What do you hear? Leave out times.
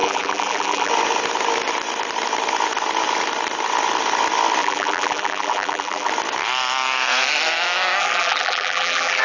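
Small engines of radio-controlled drag cars running steadily at a high pitch.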